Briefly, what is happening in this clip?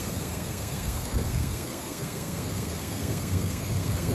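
Heavy rain pouring steadily onto pavement and parked cars, with thunder rumbling low underneath in several long rolls.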